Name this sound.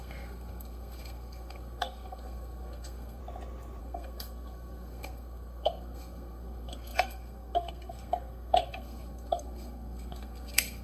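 spatula scraping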